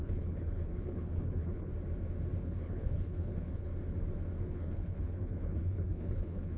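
Steady road noise inside a car's cabin at motorway speed: a constant low rumble with an even hiss above it.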